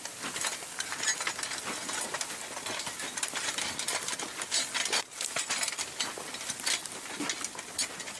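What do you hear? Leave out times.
Horse-drawn potato plow being dragged through dry soil: the iron share scraping and crackling through earth and clods, and its chain traces clinking, in many irregular small clicks.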